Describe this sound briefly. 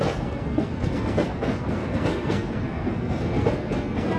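Passenger coaches of an express train rolling past close by, wheels clattering over rail joints in a rapid, uneven clickety-clack over a steady rumble. The coaches are LHB AC coaches.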